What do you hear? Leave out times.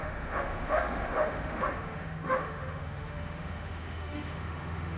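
A dog gives a yowling howl at a water spray bottle.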